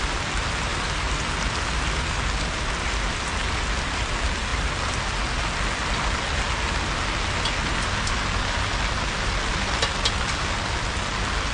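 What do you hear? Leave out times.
Steady rain falling: an even hiss of drops with a low rumble underneath.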